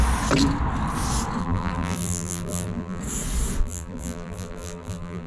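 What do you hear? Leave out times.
Aerosol spray paint can hissing in stretches as black paint is sprayed onto a wall, over a steady low rumble. A few sharp clicks stand out along the way.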